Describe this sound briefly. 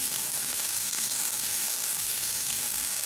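A brush pile of green conifer boughs burning, with a steady hiss and scattered crackles and pops.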